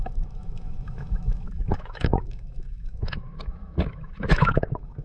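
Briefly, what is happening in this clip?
Underwater sound: bubbles gurgling and water moving.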